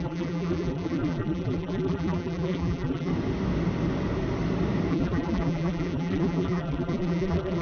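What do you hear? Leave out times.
Steady low hum of room noise.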